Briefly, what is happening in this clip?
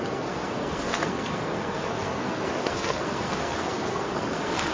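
Fast-flowing mountain river water rushing steadily, with scattered small splashes and knocks.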